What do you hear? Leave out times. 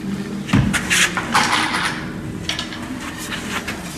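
Light knocks and clicks of wooden chair parts and tools being handled on a workbench.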